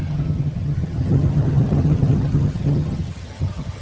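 Low, gusty rumble of wind on an outdoor microphone at the launch pad, dropping away near the end.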